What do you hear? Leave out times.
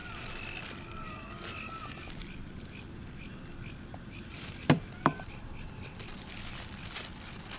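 Crickets chirping in a steady high chirr.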